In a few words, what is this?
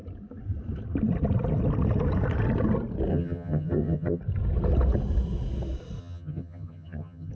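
underwater bubbling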